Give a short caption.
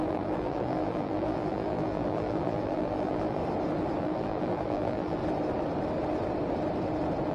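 Steady motor-and-propeller drone of a small camera aircraft heard from its onboard camera, mixed with wind rush; the hum's pitch eases slightly lower through the flight.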